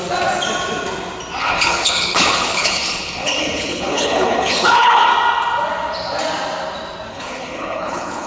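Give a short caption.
Badminton rally: repeated sharp racket strikes on a shuttlecock, echoing in a large sports hall, with players' voices in between.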